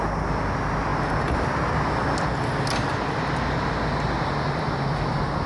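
Steady road traffic noise, a continuous rumble and hiss of passing vehicles, with a few faint clicks.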